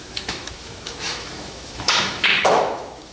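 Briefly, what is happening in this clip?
Pool hall room sound: a low steady background with faint voices and a handful of short scuffs and knocks.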